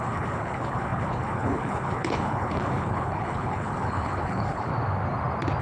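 Ballpark background noise with two sharp cracks. The louder crack comes about two seconds in; the smaller one near the end is the pitched baseball popping into the catcher's mitt. A faint, steady high tone runs through the middle.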